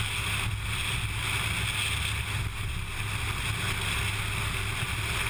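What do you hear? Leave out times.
Car driving at steady speed on an asphalt road: continuous engine and tyre rumble with wind noise over the car-mounted camera.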